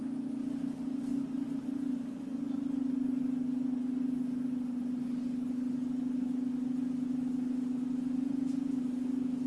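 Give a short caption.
Volvo-chassis Wright Eclipse Urban bus's engine cooling fan running with a loud, steady drone, heard from inside the rear of the bus over the engine and road noise.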